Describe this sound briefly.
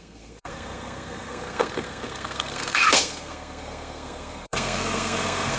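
A car tyre rolling over and crushing a run of objects in short separate takes.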